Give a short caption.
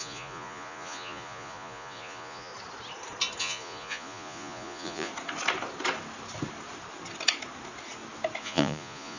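Light clicks, taps and tape sounds of hands masking a drill press head casting with blue painter's tape on a wooden bench.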